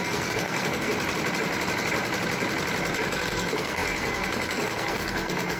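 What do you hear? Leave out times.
Satyam sewing machine stitching fabric.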